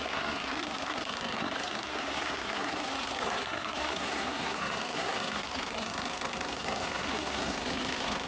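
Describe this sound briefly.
Agusta A109BA helicopter's twin turbine engines and main rotor running steadily as it hovers low and sets down on the grass.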